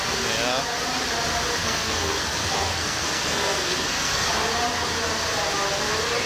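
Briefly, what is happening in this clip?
Steady low rumble of idling bus engines.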